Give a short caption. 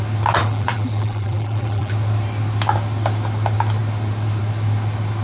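A steady low hum.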